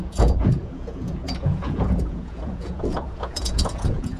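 Irregular clicks and knocks of a metal hook-remover working a tube lure's hook out of a barracuda's mouth against a fiberglass boat deck, the fish shifting under the hand. A steady low rumble of wind or the boat underlies it.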